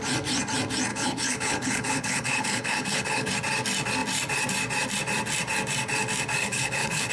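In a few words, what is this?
knife sharpener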